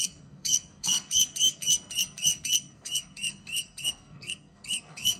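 Female budgerigar, held wrapped in a towel while her cere is scraped, squawking over and over in short calls, about four a second.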